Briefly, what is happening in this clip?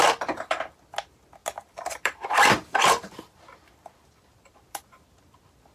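Plastic clicks, knocks and rattles from a 3D-printed 37 mm pump-action rotary flare launcher being worked to unload it with its gate open.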